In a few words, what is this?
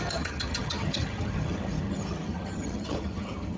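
ratchet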